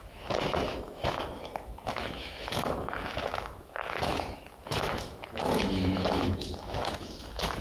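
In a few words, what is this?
footsteps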